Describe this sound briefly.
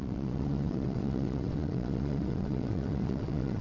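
Steady roar of a Boeing 737-800's CFM56 jet engines and rushing air, heard inside the passenger cabin.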